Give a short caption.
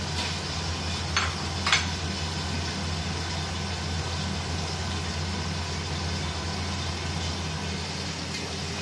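Steady low droning hum with a light hiss while a covered wok cooks over a gas stove burner.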